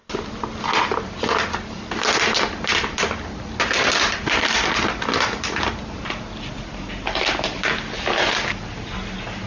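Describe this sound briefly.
Plastic food-packaging bags crinkling in irregular bursts as hands pick them up and turn them over, after a brief silence.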